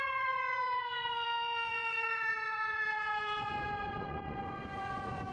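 Fire truck siren winding down in one long wail that falls slowly in pitch, with the ladder truck's engine rumble growing louder as it passes, about three and a half seconds in.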